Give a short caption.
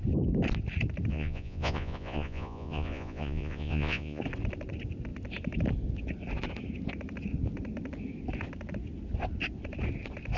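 Irregular footfalls of people jogging down steep steps of old railway ties, with knocks and rubbing from a hand-held camera. The sound is muffled because a finger is partly covering the microphone.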